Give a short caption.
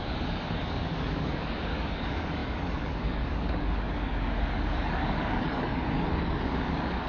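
City road traffic: a continuous wash of passing cars and heavier vehicles.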